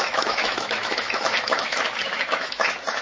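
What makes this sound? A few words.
applause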